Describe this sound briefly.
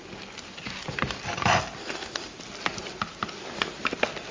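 Silicone spatula scraping thick hummus from a glass food-processor bowl: soft scrapes, squelches and light ticks of the spatula against the bowl and blade stem.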